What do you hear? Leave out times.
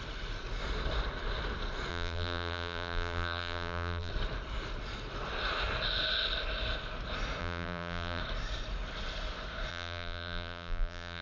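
Wind buffeting an action camera's microphone with a steady low rumble, over sea water lapping and splashing around a stand-up paddleboard.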